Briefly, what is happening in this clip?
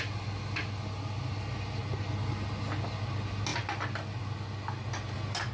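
Metal spatula clinking against a stainless steel wok while stirring: about a dozen sharp clinks, spaced irregularly, over a steady low hum.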